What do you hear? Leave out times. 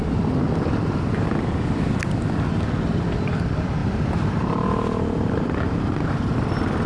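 A crowd of motorcycles idling together, a steady low rumble.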